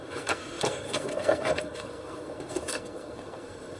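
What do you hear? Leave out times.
Plastic housing and parts of a Taurus G1800 vacuum cleaner being handled during disassembly: scattered clicks, knocks and rattles of plastic.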